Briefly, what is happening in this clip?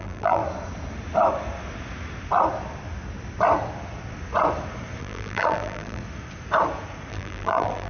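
Bulldog barking up into a tree at something it has spotted there.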